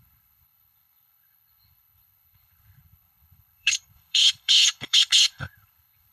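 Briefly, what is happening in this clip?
Black francolin calling.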